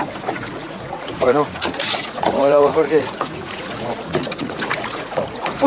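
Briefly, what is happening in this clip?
Steady wind and river-water noise on an open fishing boat.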